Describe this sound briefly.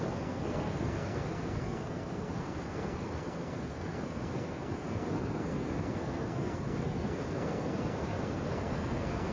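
Steady rush of wind buffeting the microphone and water hissing past the hull of a moving motorboat.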